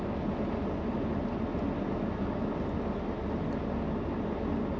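Pickup truck engine running, heard from inside the cab as a steady low rumble.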